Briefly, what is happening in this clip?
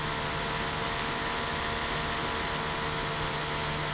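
Engine of a radio-controlled Piper model plane running in flight, heard from a camera on board, over a steady rush of air.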